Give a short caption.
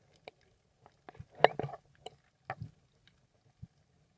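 Underwater sound picked up by the camera: scattered sharp clicks and crackles over a low hum.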